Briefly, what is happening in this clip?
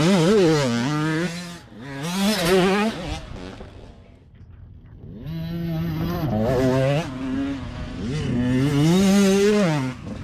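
Several youth dirt bikes ride past one after another, their engines revving up and dropping back again and again as the riders work the throttle through the trail.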